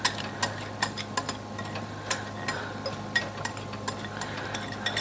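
A whisk knocking and scraping against a glass mixing bowl and a saucepan, making light irregular ticks a few times a second, as tempered egg yolks are poured into hot custard base. A low steady hum runs under it.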